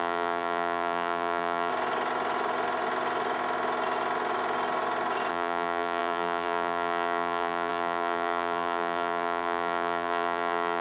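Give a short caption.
Home-movie film projector running steadily, a constant mechanical whir made of several steady tones.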